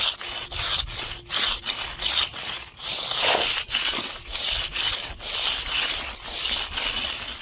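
Hand concrete edger scraping along the edge of a fresh slab against the form board in short back-and-forth strokes, about two a second: edging the slab to round it off and leave the edger mark.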